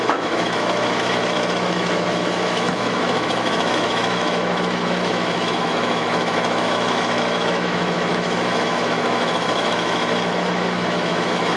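Metal lathe running with its four-jaw chuck spinning: a steady motor hum with a faint steady whine, while a long cutting tool on a bar is fed into the spinning breech plug. A single short click about a third of a second in.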